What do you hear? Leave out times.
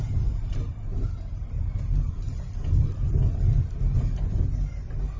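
Car on the move heard from inside the cabin: engine and road rumble, low and uneven in level.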